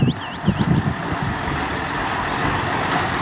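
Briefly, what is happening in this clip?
Heavy three-axle Mercedes-Benz dump truck driving by on a dirt road: its diesel engine rumbling under a steady rush of tyre and wind noise.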